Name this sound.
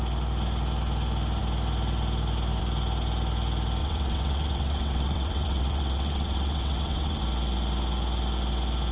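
washing machine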